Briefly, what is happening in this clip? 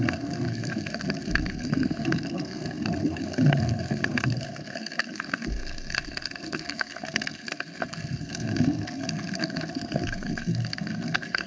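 Underwater coral reef ambience: a dense, continuous crackle of tiny clicks over a low, irregular rumble.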